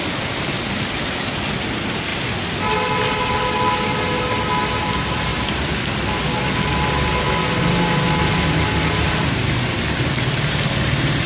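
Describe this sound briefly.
Heavy rain mixed with small hail pellets pattering on wet paving and grass.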